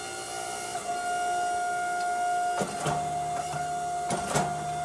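Hydraulic forging press running with a steady whine from its pump while it squeezes a hot hammer billet. About three seconds in a lower hum joins as the press takes up load, with a few sharp knocks then and again near the end.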